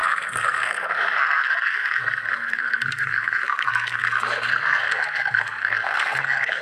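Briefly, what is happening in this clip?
Underwater noise picked up by a submerged camera: a steady hiss with gurgling water, and a low hum that comes and goes.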